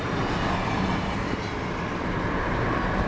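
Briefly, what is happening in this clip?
Steady road and engine noise inside a moving car's cabin.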